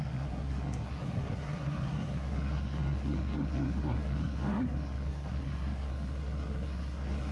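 Hyundai excavator's diesel engine running with a steady low rumble as the machine moves slowly past. Short voice-like sounds come about three to five seconds in.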